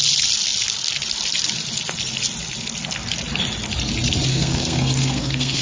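Ground-level splash-pad fountain jets spraying water onto wet concrete: a steady hiss of spray with many small splashes. A low steady hum comes in about four seconds in.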